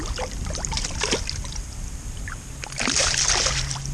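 A hooked fish thrashing and splashing at the water's surface beside a kayak, with short splashes about a second in and again about three seconds in. Wind rumbles on the microphone underneath.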